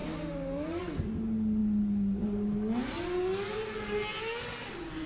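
Suzuki GSX-R1000 L7's inline-four engine through a full Akrapovic exhaust, accelerating. Its pitch climbs, holds steady for a second or two, climbs again, then falls away near the end.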